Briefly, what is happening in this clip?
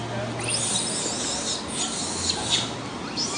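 Baby macaque crying for its mother: a string of short, shrill, high-pitched cries.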